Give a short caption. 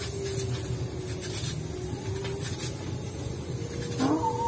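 A cat meowing: a long, faint wavering cry.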